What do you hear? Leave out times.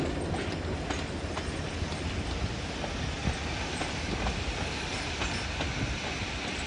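Commonwealth Railways NSU-class diesel-electric locomotive NSU52 running as it hauls its carriages past.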